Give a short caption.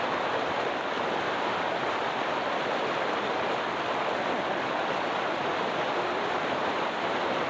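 Fast-flowing river water rushing, a loud steady noise that does not change.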